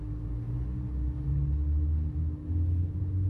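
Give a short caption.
Inside a Berlin S-Bahn class 485 electric train: a short hiss of air.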